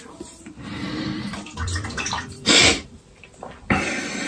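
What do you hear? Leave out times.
Rotbart Mond-Extra safety razor scraping through lathered stubble in short strokes.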